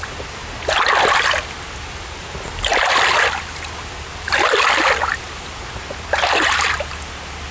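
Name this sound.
water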